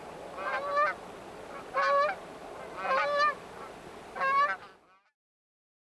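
Flock of Canada geese honking in flight: four bursts of honking about a second apart. The sound cuts off abruptly about five seconds in.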